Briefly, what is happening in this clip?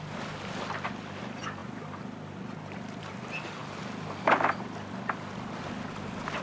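Sailboat under sail in open-ocean swell: water rushing and splashing along the hull, with wind on the microphone. Under it runs a steady low hum from the boat's generator.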